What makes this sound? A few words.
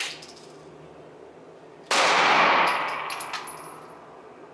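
pistol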